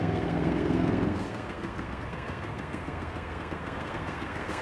Ciaotou, Kaohsiung - Corner
Traffic Noise, Sony ECM-MS907, Sony Hi-MD MZ-RH1
高雄市 (Kaohsiung City), 中華民國, 29 March